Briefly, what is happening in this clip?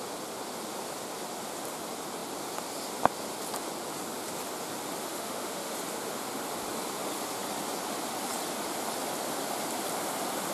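Small mountain creek rushing and splashing over rocks in a little cascade, a steady rush that grows louder as it is approached.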